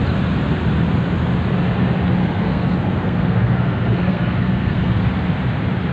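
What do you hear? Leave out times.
Steady city street traffic noise.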